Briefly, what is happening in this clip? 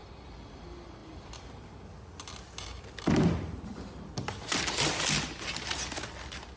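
Handling of a sneaker in its shoebox: two spells of rustling and crinkling of the tissue paper and the shoe against the cardboard.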